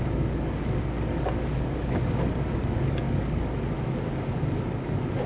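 A motor vehicle on the move: its engine runs at a steady pace under road and wind noise.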